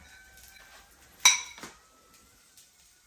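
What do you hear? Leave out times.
Metal spoon clinking against dishware as cooked mince is spooned from a bowl into a frying pan.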